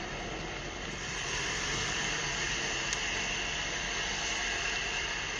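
Steady city street noise of traffic, growing a little louder and brighter about a second in, with one faint click near the middle.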